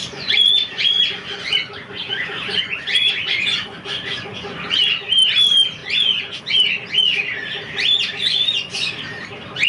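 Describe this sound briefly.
A flock of caged pet birds chirping and squawking continuously, with many short, high calls overlapping.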